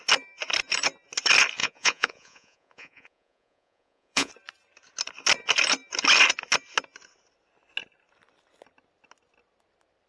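Subsonic rounds fired from a custom .308 Win bolt-action rifle: a sharp shot about four and a half seconds in, with two quick runs of loud metallic clicks and clacks as the bolt is worked to chamber the next round, and a few lighter clicks near the end.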